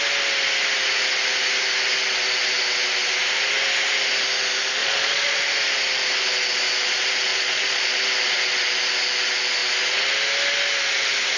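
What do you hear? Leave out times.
Bosch Professional angle grinder with a flap disc grinding a metal bar to smooth it, its motor whine wavering up and down in pitch over a steady grinding hiss.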